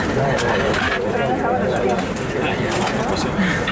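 Several people's voices chatting, partly overlapping, too indistinct for words, with a few short clicks.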